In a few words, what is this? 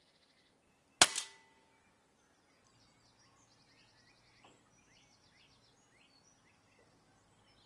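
air rifle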